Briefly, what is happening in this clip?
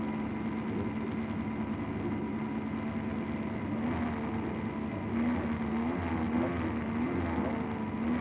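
Formula Ford race car's engine idling at a standstill, heard from the onboard camera, its pitch wavering slightly now and then.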